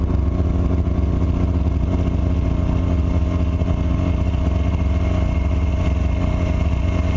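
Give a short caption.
A vehicle engine running steadily under way.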